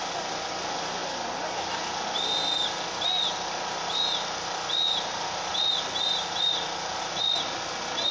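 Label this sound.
whistle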